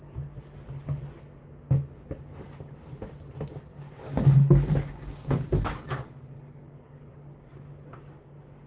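Packaging handling noise: cardboard and paper rustling with a few knocks and thumps as a large food can is lifted out of a shipping box. The loudest burst comes about four seconds in and lasts a second or so, over a steady low hum.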